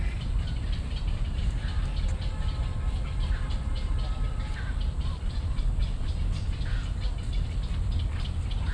Daan Forest Park, 大安區 Taipei City - Bird calls
Bird calls, Frogs chirping, in the park